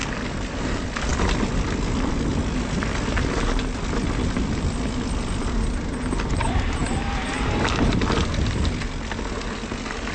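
Mountain bike riding down a dirt trail: wind rushing over the camera microphone and the tyres rumbling over the ground, with scattered knocks and rattles as the bike hits bumps.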